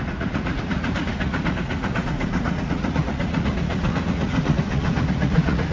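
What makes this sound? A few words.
train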